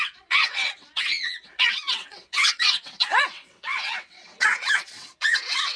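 Small puppy yelping and barking over and over, two or three high-pitched yelps a second, some of them bending up and down in pitch like a whine.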